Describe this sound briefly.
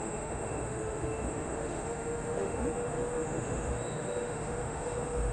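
Steady high-pitched buzz of summer insects.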